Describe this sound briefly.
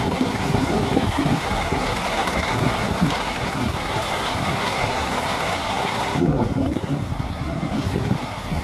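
Freightliner Columbia semi tractor's Mercedes-Benz MBE 4000 12.8-litre inline-six diesel running as the truck drives around, with rough, fluttering noise throughout.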